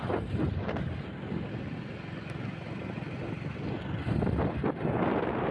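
Motorcycle being ridden along a road, its engine running under wind buffeting on the microphone.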